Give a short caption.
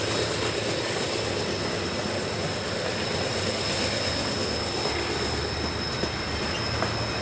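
Freight train of double-stack container well cars rolling past on a curve: a steady rumble and clatter of steel wheels on the rails, with a thin, high, steady squeal from the wheel flanges grinding against the curved rail.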